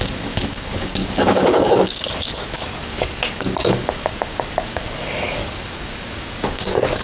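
Close-up ASMR trigger sounds: scratching and rustling right at the microphone, then a fast run of about eight light taps, followed by a quiet stretch.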